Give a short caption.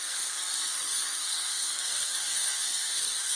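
Slurry (wet abrasive) blasting nozzle hissing steadily as it strips paint from a concrete wall, with an engine running underneath.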